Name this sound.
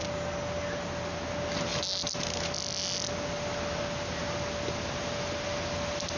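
cicada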